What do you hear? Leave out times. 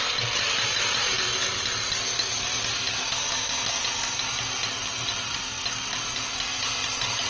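Battery-operated 1970s Horikawa Piston Engine Robot toy running: its small electric motor whirs while the plastic gears and pumping pistons clatter in a steady, rapid clicking rhythm.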